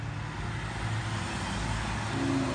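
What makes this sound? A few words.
car exhaust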